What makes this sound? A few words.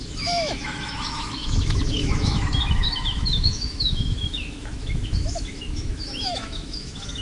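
dog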